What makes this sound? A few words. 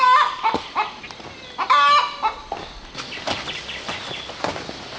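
chicken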